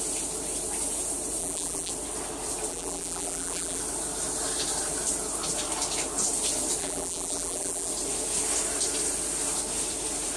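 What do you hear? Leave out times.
Shower running: a steady rush of water with irregular spatters and drips.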